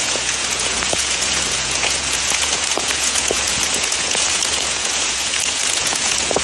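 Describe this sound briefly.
Rain falling on forest foliage.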